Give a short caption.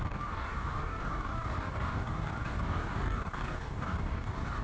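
Porsche 981 Boxster's flat-six engine at full throttle, heard from inside the cabin as the car accelerates hard. The pitch climbs steadily, with two quick upshifts.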